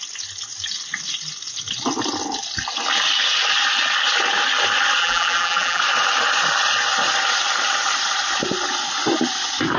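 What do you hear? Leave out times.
Scattered knocks and clatter of handling.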